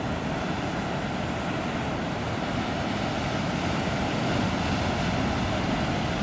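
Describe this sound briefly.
Steady rushing of sea and wind on the body-worn camera's microphone, heaviest in the low end.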